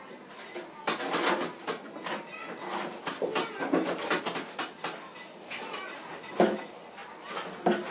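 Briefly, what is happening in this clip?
Steel parts of a hand-operated tyre spreader clinking and clanking as the frame, screw and crossbar are handled and taken off a truck tyre: irregular sharp metallic clinks and knocks.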